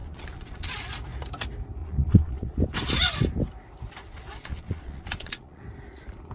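Metal oil dipstick sliding down into its tube and being drawn back out of a semi truck's engine: faint scraping with a few light knocks and clicks.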